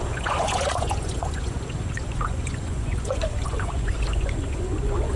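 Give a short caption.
Shallow pond water splashing and sloshing as a person wades and moves a woven bamboo basket through it.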